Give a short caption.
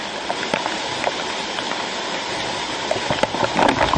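Waterfall streams pouring into a rock pool, a steady rush of falling water.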